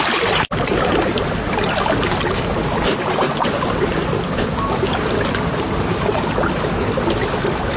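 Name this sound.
wading water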